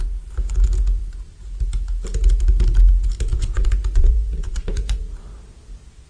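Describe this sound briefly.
Typing on a computer keyboard.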